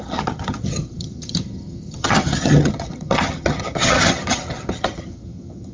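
A plastic wireless car charger cradle being handled and set into a moulded plastic packaging tray: irregular clicks, taps and scraping, loudest about two and a half seconds in.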